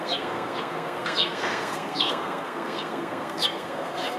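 A bird chirping over and over: short, high notes that fall in pitch, roughly two a second, over a steady outdoor hiss.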